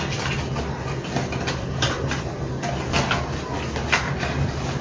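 Scattered soft clicks and taps of kit packaging and plastic items being handled, over a faint steady low hum.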